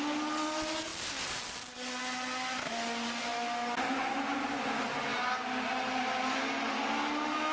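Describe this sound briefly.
Racing car engines at full throttle, their pitch climbing and dropping back at each upshift.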